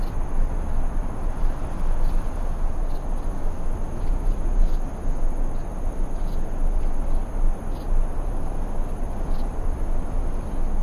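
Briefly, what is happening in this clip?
Crickets trilling steadily at a high pitch over a low rumbling hiss, with faint scattered ticks.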